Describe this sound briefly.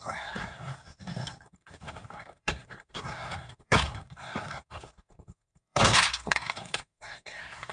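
Plastic interior trim of a Lexus RX300 being pried and pulled off the dash and pillar. There are scrapes, cracks and snaps as the retaining clips pop loose.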